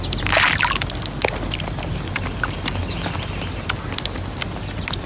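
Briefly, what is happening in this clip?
Small fish, mostly bream, feeding at the pond surface on floating pellets: a steady run of small pops and ticks as they snatch the pellets.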